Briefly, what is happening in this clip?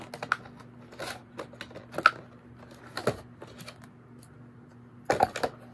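Irregular clicks, taps and crinkles of plastic toy parts and packaging being handled, over a faint steady low hum.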